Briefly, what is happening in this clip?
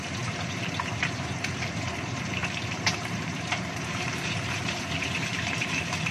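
Salmon pieces frying in oil in a wok: a steady sizzle with scattered pops and crackles.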